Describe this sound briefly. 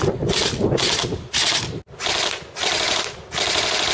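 SRC M16 airsoft electric gun firing on full auto in a string of short bursts, each a rapid rattle of shots.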